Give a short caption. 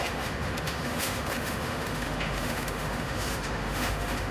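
Handheld strapping tool working a plastic strap around a baled load.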